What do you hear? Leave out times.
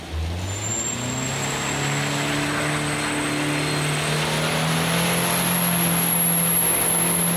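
Subaru Forester's flat-four engine revving up and held at high revs while the car spins donuts on loose, leaf-covered dirt, with a steady hiss of spinning tyres and flung dirt.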